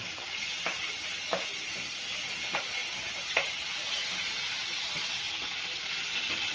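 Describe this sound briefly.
Chopped linguiça sausage frying in a pan.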